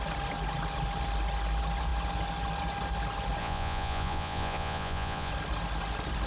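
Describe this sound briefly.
Steady low rumble and hiss with a constant thin whine, the background noise picked up by a nest-box webcam's microphone; no bird calls.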